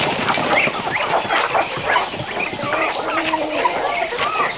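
A flock of chickens clucking, with many short calls overlapping one another.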